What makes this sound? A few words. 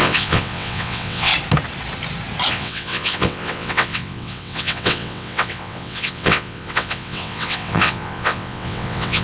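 kitchen utensils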